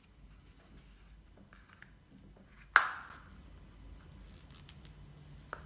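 Soft butter being scooped with a spatula from a plastic tub into a ceramic mixing bowl: quiet scraping and handling, with one sharp knock a little over two and a half seconds in and a small click near the end.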